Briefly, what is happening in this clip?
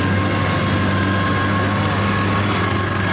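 Engine of a homemade tracked rice carrier, built on a Kubota DC70 combine's undercarriage and tracks, running steadily as it drives loaded across a harvested field, with a constant low hum.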